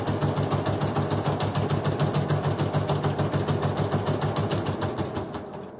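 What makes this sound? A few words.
washing machine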